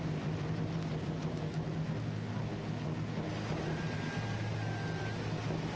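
Several tezutsu, hand-held bamboo-tube fireworks, burning at once as they shoot jets of sparks: a loud, steady rushing noise with a deep rumble underneath.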